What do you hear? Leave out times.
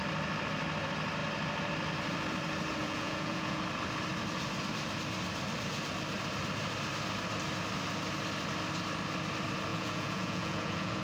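Tow-behind leaf vacuum and the dump truck pulling it, running steadily at the curb: a continuous engine and fan drone with a few held tones and no pauses.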